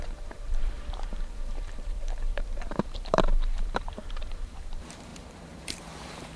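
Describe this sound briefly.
Alaskan Malamute chewing close to the microphone: irregular crunching bites over a low rumble.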